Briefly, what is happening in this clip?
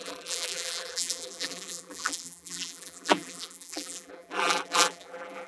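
Spicy ramen noodles being mixed in their broth: wet sloshing with small irregular clicks.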